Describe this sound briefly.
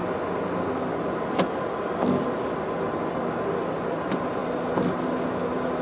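Car driving on an expressway, heard from inside the cabin: steady tyre and road noise.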